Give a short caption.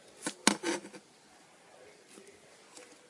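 Hands handling and creasing a small folded strip of wallet-making material.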